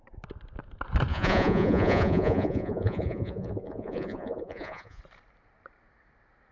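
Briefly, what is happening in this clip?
Water splashing and gurgling around a waterproof camera as a swimmer gets into a river pool and the camera goes under. Small knocks and splashes build up.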